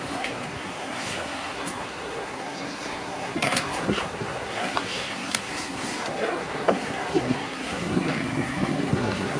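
A river cruise boat's engine running steadily under wind noise and rushing water.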